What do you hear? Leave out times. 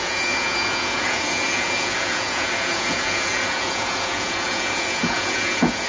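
Canister vacuum cleaner running steadily with a thin high whine, its floor nozzle being pushed over carpet.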